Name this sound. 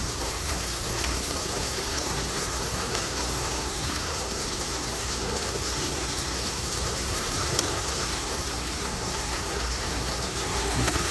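rain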